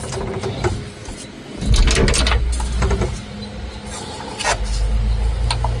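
Metal-cased car stereo head unit being handled and shifted about on its wiring harness: rubbing, scraping and small clicks, loudest in a cluster of knocks and scrapes about one and a half seconds in, with a low rumble under the second half.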